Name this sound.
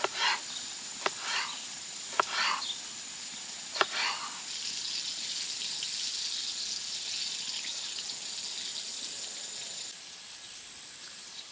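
knocks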